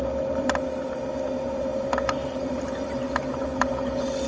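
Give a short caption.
Underwater sound: a steady hum at one pitch, typical of a boat engine heard through the water.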